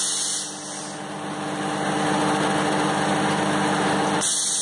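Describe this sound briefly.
Thermocol plate-forming machine running with a steady mechanical hum.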